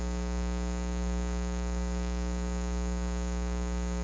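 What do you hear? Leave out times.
Steady electrical mains hum with a dense stack of overtones and a faint hiss underneath, unchanging throughout.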